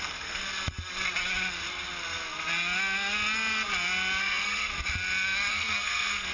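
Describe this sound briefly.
Honda CR80 single-cylinder two-stroke engine of a shifter kart at full racing load, its pitch repeatedly climbing in long rising glides and dropping back sharply as the kart is shifted and lifted for the corners.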